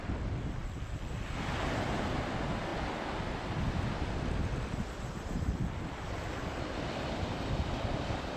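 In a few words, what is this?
ocean waves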